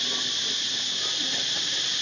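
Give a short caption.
Steady chorus of insects such as crickets or cicadas: a continuous high-pitched buzz that does not let up.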